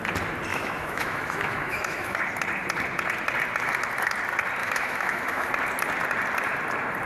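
Audience applauding: a dense patter of clapping that builds about two seconds in and eases off near the end.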